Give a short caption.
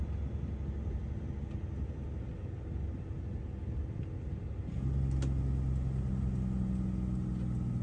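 Truck's diesel engine running with a steady low rumble.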